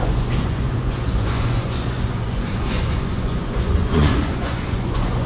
Bastendorf, Tandel, Luxemburg - Bastendorf, cowshed
In einem größeren Kuhstall. Die Klänge der Kühe, die sich in ihren Boxen bewegen ihr Muhen und das metallische Rasseln der Verschläge. Gegen Ende das läuten der Kirchglocke.
Inside a bigger cowshed. The sounds of cows moving inside their boxes, the rattling of the metal dens and their mooing. At the end the bell from the church.